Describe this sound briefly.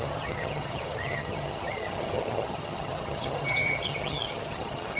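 Insects trilling steadily in a high, fast-pulsing drone, with scattered short chirps over it.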